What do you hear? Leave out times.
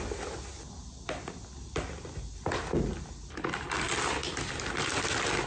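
Rustling and crinkling of a nylon backpack and its packing pouches as they are handled and packed, coming in two long stretches with a brief lull between.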